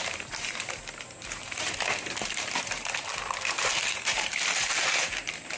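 Clear plastic bag crinkling and rustling as a handheld wireless microphone is pulled out of its wrapping. A dense crackle of small crackles that grows loudest about three and a half to four and a half seconds in, then drops off near the end.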